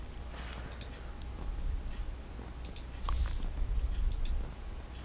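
A few faint computer clicks, some in quick pairs, over a low steady hum of microphone or room noise.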